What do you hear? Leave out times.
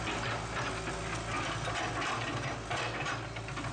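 Excavator's diesel engine running steadily under a continuous clatter of knocks and scrapes as it digs and loads earth.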